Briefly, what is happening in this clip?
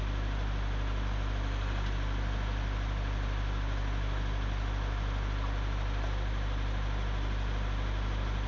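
Compact tractor engine running steadily at a constant speed, driving the PTO-powered hydraulic pump of a backhoe attachment while it digs.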